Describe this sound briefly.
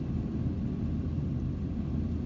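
Steady low rumble of a Boeing 737's CFM56 jet engines and the airflow past the fuselage, heard inside the passenger cabin during the climb after takeoff.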